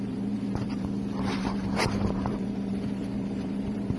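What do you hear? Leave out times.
Loose sand rustling and scraping in short spells as a small desert viper wriggles itself down into the sand, with a few sharp clicks over a steady low hum.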